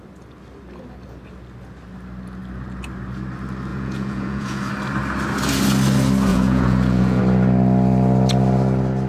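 Motor vehicle passing on the road, its engine hum swelling over several seconds, peaking, then fading away.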